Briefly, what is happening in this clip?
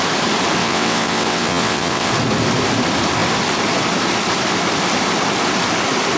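Rain-swollen stream rushing over rocks in whitewater.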